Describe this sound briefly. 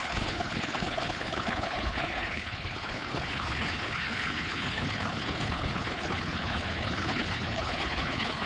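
Lego 9V train running along its track, heard from a camera riding on it: a steady whir of the electric motor with the rattle of the wheels on the metal-topped rails.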